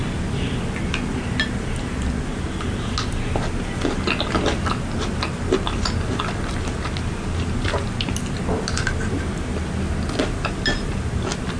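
Metal spoon clicking and scraping against a glass bowl as it scoops fruit out of liquid, with soft chewing; many small, irregular clicks.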